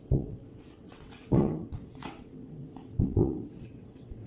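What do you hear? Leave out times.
A deck of oracle cards being shuffled and handled by hand: a string of short knocks and rustles at irregular intervals.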